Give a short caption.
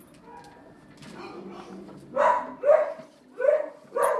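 Dog barking and crying.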